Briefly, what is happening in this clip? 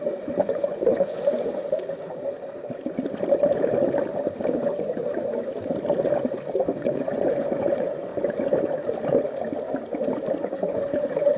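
Underwater reef ambience picked up by a diver's camera: steady gurgling, crackling water noise.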